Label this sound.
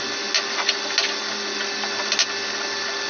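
drill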